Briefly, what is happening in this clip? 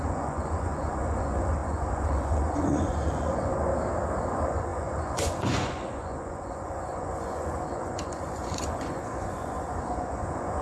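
A compound bow shot: the sharp snap of the string on release.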